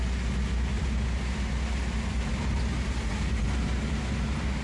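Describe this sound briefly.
Steady low drone of a vehicle's engine and tyres on a wet road, heard from inside the cabin while driving through heavy rain, with an even hiss of rain and spray over it.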